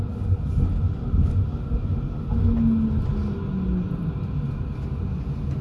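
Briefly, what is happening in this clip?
Tram running, heard from inside the car.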